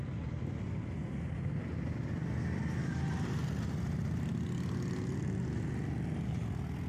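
Motorcycle engines running loudly at close range: a dense, steady low rumble of rapid firing pulses that cuts in abruptly just after the start.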